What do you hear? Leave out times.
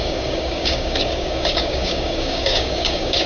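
Computer keyboard being typed on: a dozen or so separate keystrokes at an uneven pace, over a steady low room hum.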